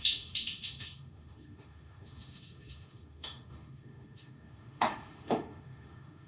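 Metal nutcracker and knife clicking and cracking the shells of fresh green almonds: a quick run of sharp metallic clicks, a short rustle, then a few single cracks.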